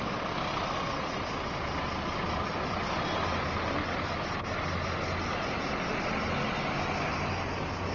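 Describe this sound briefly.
Steady city traffic noise, with a low engine rumble running underneath.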